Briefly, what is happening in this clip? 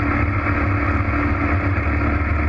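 Racing kart engine running hard under the onboard camera, its note shifting up and down several times as the kart slows for and powers out of corners.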